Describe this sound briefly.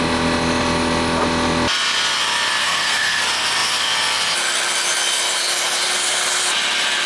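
An air compressor running steadily.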